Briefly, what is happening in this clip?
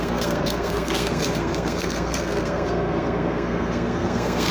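Small plastic bags of acrylic crystal drills crinkling and rustling as they are handled, with faint scattered ticks, over a steady low hum and hiss.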